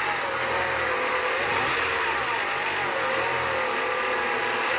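Renault Clio 1.0 16V four-cylinder engine idling unevenly with an ugly whine that rises and falls in pitch about once a second. The noise comes from the timing-belt area, where the tensioner bearing has broken and its cover is coming loose, while the engine misfires.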